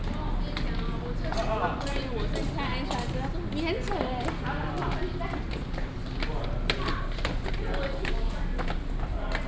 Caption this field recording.
Walk at the station, Footsteps